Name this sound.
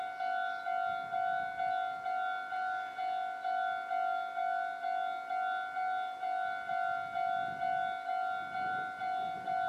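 train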